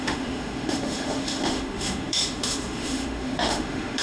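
A utensil stirring dry flour mix in a mixing bowl, scraping and clinking irregularly against the bowl, with two louder clinks in the second half.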